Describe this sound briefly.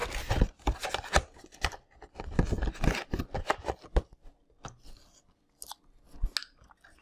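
Fruity Pebbles rice cereal poured from a plastic bag into a glass bowl.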